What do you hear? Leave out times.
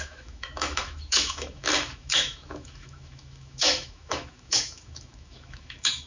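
Fried crab shell cracking and crunching as it is broken apart by hand and bitten, a string of irregular sharp cracks and clicks picked up close by the microphone.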